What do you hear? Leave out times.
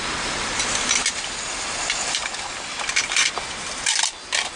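A small hinged metal tin being opened and its contents handled: a string of light metallic clicks and clinks.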